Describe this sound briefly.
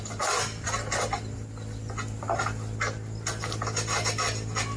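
Irregular scraping and knocking strokes of a pole-mounted oil palm harvesting sickle working at the stalk of a fruit bunch high in the palm, the bunch still stuck fast.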